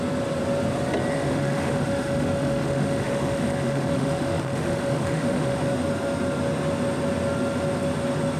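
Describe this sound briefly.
Large tractor's engine running steadily, heard from inside the cab, with a constant whine held over the engine and a few sharp clicks and knocks.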